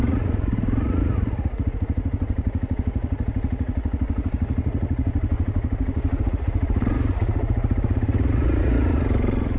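Honda CRF300 Rally's single-cylinder four-stroke engine running at low revs as the motorcycle picks its way over a rutted mud track. The revs rise and fall with the throttle, about half a second in and again near the end.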